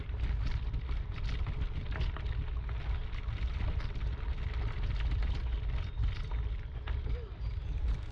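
Steady low rumble of wind and handling noise on the microphone of a camera carried along a trail, with scattered light knocks and rustles.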